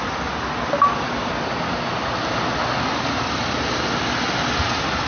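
Steady city street noise with road traffic, and one short high beep about half a second in.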